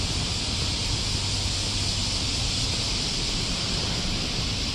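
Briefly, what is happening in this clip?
Steady background noise of a quiet covered shopping arcade: an even hiss over a low rumble, with no distinct events.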